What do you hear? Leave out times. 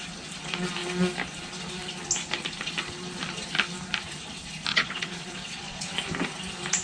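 A cat crunching dry kibble from a plastic tray: irregular clusters of short, sharp crunches, over a low steady hum.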